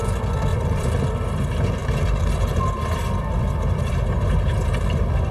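Car engine and road noise heard from inside a moving vehicle: a steady low rumble.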